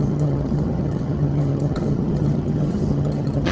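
A few light ticks of a small screwdriver working the screw of a RAMPS board's screw terminal to clamp a wire, with a brief scrape near the end; a steady low hum underneath.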